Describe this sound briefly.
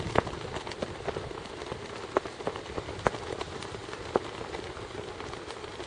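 Steady outdoor hiss, dotted with many small irregular clicks and crackles.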